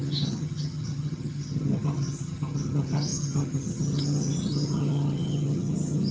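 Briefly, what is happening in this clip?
White-eared brown dove cooing.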